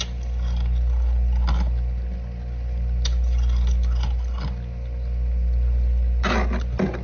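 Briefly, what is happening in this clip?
Metal spoon scraping and chipping frost from inside a small freezer.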